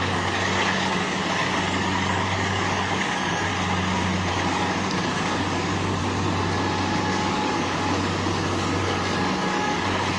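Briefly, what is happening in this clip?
Rice combine harvester running steadily under load as it cuts standing rice, a deep engine hum over machinery noise.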